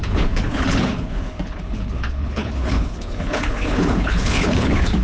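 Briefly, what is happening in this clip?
A vehicle driving over rough off-road ground: a steady low rumble under constant irregular rattling, knocking and clattering from the body and bumps.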